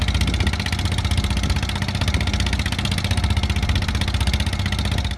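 Motorboat running at speed over choppy sea: a steady engine drone mixed with rushing wind and water. It cuts off suddenly near the end.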